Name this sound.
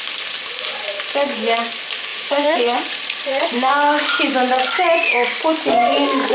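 frying meat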